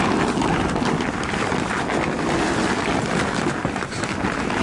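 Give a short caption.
Eight-week-old puppies tussling in and around a nylon play tunnel.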